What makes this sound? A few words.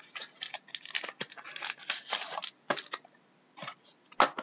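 card pack wrapper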